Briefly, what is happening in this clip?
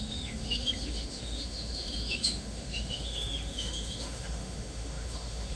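Eight-week-old Serama bantam chicks peeping in quick runs of short, high-pitched calls, over a low background rumble.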